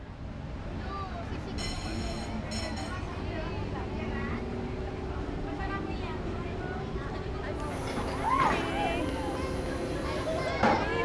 Soundscapes > Other
250805 194455 Kids enjoying the Drop Tower
Kids enjoying the drop tower. Recorded in August 2025, at the outdoor area of Mall Of Asia (manila, Philippines), with a Zoom H5studio (built-in XY microphones). Fade in/out applied in Audacity.
ambience, amusement, atmosphere, children, drop-tower, fairground, field-recording, fun, funfair, funny, kids, laugh, laughing, Manila, Philippines, scream, screaming, shout, shouting, soundscape, teen-agers, yell, yelling